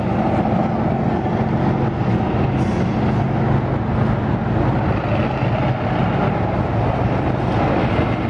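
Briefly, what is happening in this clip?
Tank's diesel engine running loudly and steadily as the tank drives past.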